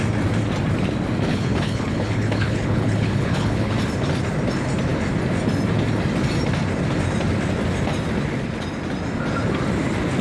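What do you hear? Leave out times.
A mixed freight train of container flatcars and tarp-covered wagons rolling steadily past, its wheels clicking over the rail joints.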